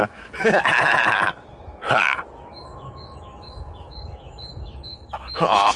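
A person's voice making wavering, wobbly-pitched non-word vocal sounds, twice in the first half and again near the end. In the quieter stretch between come faint high bird chirps in a quick series, about three a second.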